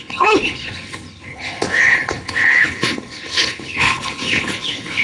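Crows cawing, a few short calls spread through the scene, with a child's brief shout about half a second in.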